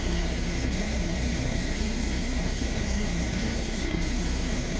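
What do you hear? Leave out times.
Air compressor running steadily with a fast low pulsing, under the hiss of a paint spray gun spraying a car body panel.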